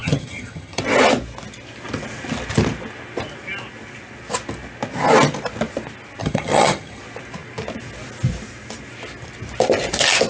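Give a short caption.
A cardboard box of trading cards handled and opened by hand: scattered short rubbing and tearing sounds with quiet gaps between them.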